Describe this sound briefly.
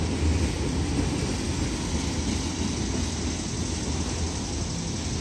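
CSX freight train's multi-level autorack cars rolling past close by: a loud, steady rumble of steel wheels on the rails, heaviest in the deep low end.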